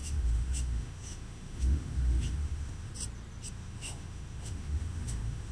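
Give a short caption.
Felt-tip marker drawn across skin.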